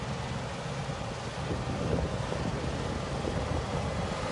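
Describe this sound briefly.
Claas Lexion 8700 combine harvester running steadily while harvesting, a continuous machinery drone with a low engine hum.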